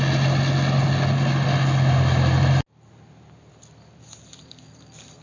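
John Deere tractor's diesel engine running steadily under load while driving a paddy straw baler, with a strong low hum. It cuts off abruptly about halfway through, leaving a faint background with a few soft ticks.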